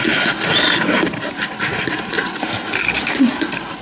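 Fingers brushing and rubbing plant leaves, a scattered soft rustling and scratching close to the microphone.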